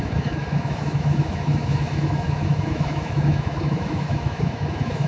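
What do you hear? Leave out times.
Steady low machinery drone of a ship under way, heard in its galley, with several steady tones over a deep hum.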